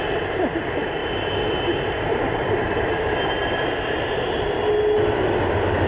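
Boeing 747-400 freighter's four jet engines running at taxi power: a steady roar with a high, held whine. The sound shifts abruptly about five seconds in.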